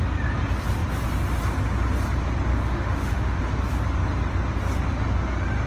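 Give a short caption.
Steady low rumble of large vehicle engines idling, like buses waiting with their engines running.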